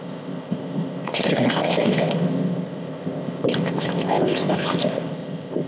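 A hooked bass splashing at the surface beside the boat: a burst of splashes about a second in, then scattered smaller splashes and drips.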